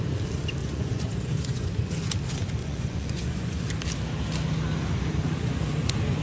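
Steady low outdoor rumble, with scattered faint clicks and crackles of dry leaves.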